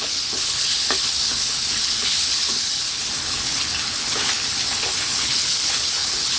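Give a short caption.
Diced bacon, celery and onion sizzling steadily in sunflower oil in a non-stick wok on high heat, with a wooden spoon stirring through them and scraping and tapping against the pan.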